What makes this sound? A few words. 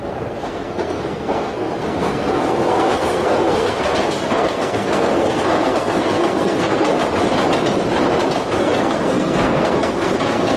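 freight train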